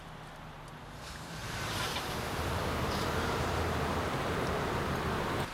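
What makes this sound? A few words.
car engine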